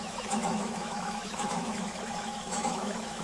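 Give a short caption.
Water running steadily out of a clear plastic tube and splashing into a small plastic toy bucket, with a steady hum underneath and a few short sliding chirps.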